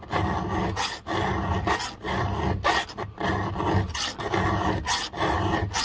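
Round 7/32 chainsaw file rasping through a cutter tooth of a 3/8 full-comp saw chain in repeated, evenly paced push strokes: a slightly dull tooth being hand-sharpened.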